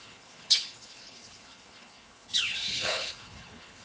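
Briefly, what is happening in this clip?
Northern mockingbird scolding a cat.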